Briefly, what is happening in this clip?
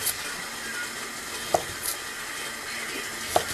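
Chef's knife cutting on a wooden cutting board, each stroke ending in a knock of the blade on the wood.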